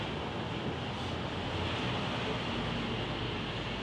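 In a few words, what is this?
traffic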